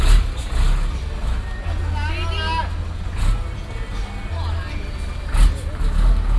The truck is reversing ready to turn